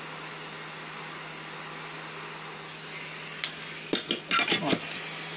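Small hot-air gun running with a steady hum and airflow hiss as it shrinks heat-shrink tubing over a battery connector pin. A few sharp clinks and knocks come about three and a half seconds in.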